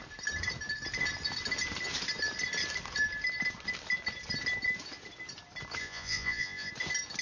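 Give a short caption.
A small dog bell jingling continuously as a pointing dog works through standing corn, over the rustle of dry cornstalks and leaves being pushed aside.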